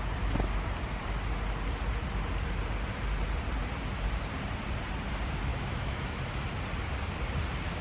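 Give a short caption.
Steady rain falling, with scattered small drips ticking close by and a few sharper knocks.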